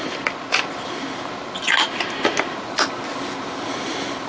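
A handful of light clicks and taps as a snap-on screw driver is lifted from its holder and fitted over the countersink drill bit in a cordless drill's chuck, the sharpest clicks about two and three seconds in.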